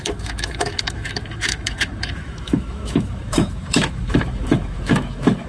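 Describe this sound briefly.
Ratchet wrench clicking on the timing belt tensioner nut of a VW 1.9 SDI diesel engine. A few scattered metal clicks and clinks come first.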